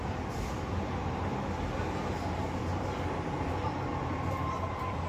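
First-generation MTR M-Train electric multiple unit running in the tunnel, a steady loud rumble of wheels on rail and car body with a faint whine that rises slightly about four seconds in.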